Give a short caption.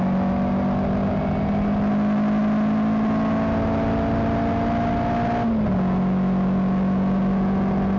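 Coventry Climax FWA four-cylinder engine of an Elva MkIV sports racer heard on board at racing speed.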